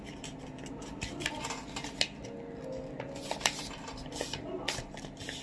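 Orange craft paper being folded in half and creased by hand on a tabletop: faint, scattered paper crackles and small taps, the sharpest a little over two seconds in.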